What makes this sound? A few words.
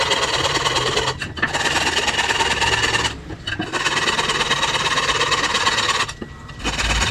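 power tool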